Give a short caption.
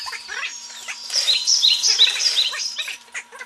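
Pan sauce simmering and sputtering around a seared venison tenderloin in a frying pan, giving off faint, high, chirping squeaks in clusters.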